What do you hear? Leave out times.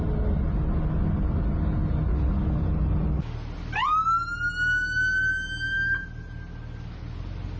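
A sports car's engine and exhaust, heard from inside a car, run loud with the pitch rising and falling through revs and gear changes.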